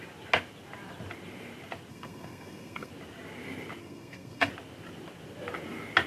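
Light clicks and taps of hard model-kit pieces being handled and fitted against each other, three sharper clicks spread out among fainter ticks.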